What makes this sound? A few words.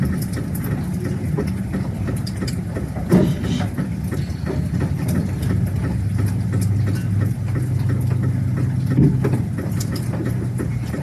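thunder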